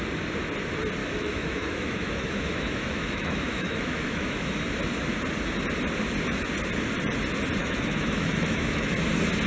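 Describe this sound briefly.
Polish PKP EP07 electric locomotive running light past at low speed.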